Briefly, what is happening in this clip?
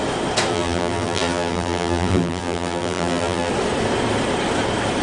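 Heavy diesel equipment running steadily during a rail-car re-railing job.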